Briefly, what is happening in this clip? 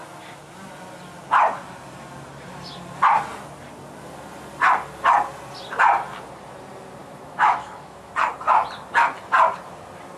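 Boston Terrier barking over and over, short sharp barks coming singly or in quick runs of two or three at uneven gaps.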